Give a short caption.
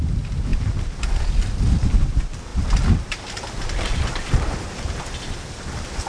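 Wind buffeting the microphone of a camera carried on a moving bicycle, in uneven low rumbling gusts, with scattered small clicks and rattles.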